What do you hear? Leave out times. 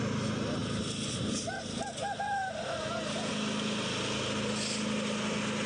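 Small single-cylinder gasoline engine of a portable drum concrete mixer running steadily under load, with occasional knocks and scrapes of shovels and buckets and indistinct voices in the background.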